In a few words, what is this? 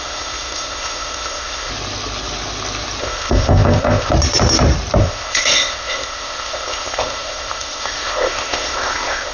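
cooking pan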